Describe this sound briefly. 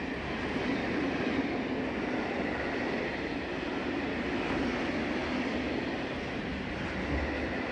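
Freight train of open-top gondola wagons (Hungarian-built Eas type, 'węgarki') rolling past at close range: a loud, steady rumble of steel wheels on rail with faint clickety-clack.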